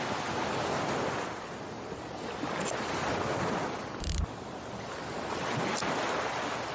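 Ocean surf washing onto a sandy beach, swelling and fading in slow waves. A few short sharp knocks cut through it, the loudest about four seconds in.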